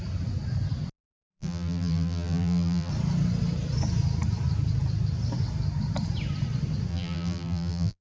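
Forest ambience: a steady low rumble under a constant high drone of insects, with two short falling bird chirps about six and seven seconds in. The sound cuts out completely twice for about half a second, once near one and a half seconds in and once near the end.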